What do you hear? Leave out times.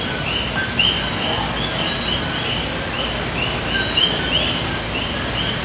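Night chorus of common coquí frogs: many overlapping short two-note "co-quí" calls.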